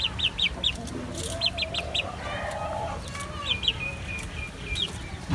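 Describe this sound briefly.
Chicken clucking softly in its coop, with several bursts of quick high-pitched chirps.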